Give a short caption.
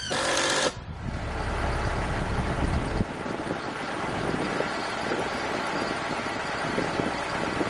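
A handheld power driver run in about six short bursts, some speeding up and slowing down, as fasteners are driven into the rough-sawn beam joint.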